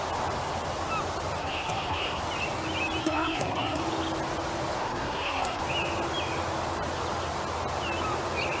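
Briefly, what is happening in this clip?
Birds calling and chattering in scattered bursts over a faint, steady distant city hum.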